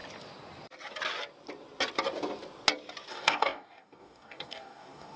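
Metal spatula scraping and clattering against a metal wok while scooping out thick cooked cassava-leaf stew. Two sharp clinks stand out near the middle, after which it goes quieter.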